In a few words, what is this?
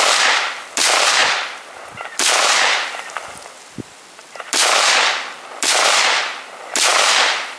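rifle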